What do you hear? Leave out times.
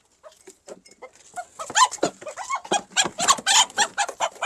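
Desi (country) rooster clucking in short repeated calls in its cage.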